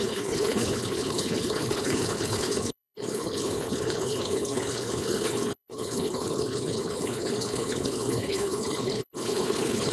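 Pot of curried eggplant simmering on the stove: a faint, steady bubbling hiss. It cuts off briefly three times.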